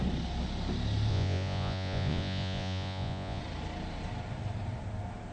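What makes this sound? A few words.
vehicle engine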